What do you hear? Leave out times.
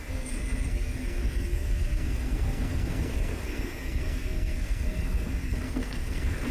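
Mountain bike rolling fast along a dirt trail: steady rush of wind buffeting the handlebar camera's microphone, mixed with tyre noise and rattle from the bike.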